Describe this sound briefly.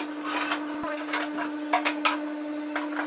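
Wooden clacks and knocks as the slats and legs of a wooden folding chair bump together while it is unfolded and folded, over a steady low hum.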